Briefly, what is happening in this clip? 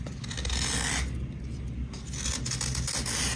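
A serrated metal blade scraping a soft, crumbly red block in repeated strokes.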